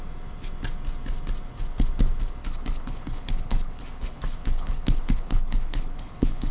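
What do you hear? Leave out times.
Paintbrush laying acrylic paint onto paper in many quick, short strokes: a dense run of soft scratchy brushing with a few brief pauses.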